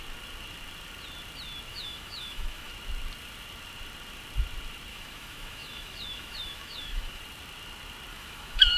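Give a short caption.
Black woodpecker calling.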